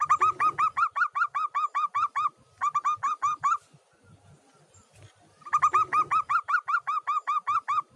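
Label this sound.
dove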